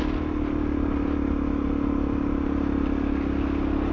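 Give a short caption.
Suzuki DR-Z400SM's single-cylinder four-stroke engine running at road speed, with wind noise on the microphone. The engine note drops away and comes back a few times as the throttle changes.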